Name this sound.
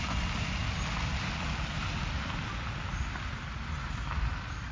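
ambient noise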